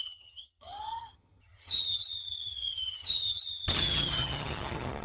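Whistling firework rockets: a long falling whistle, a short rising-then-falling tone about half a second in, then a second falling whistle. Near three and a half seconds in, a loud bang with crackling that fades away.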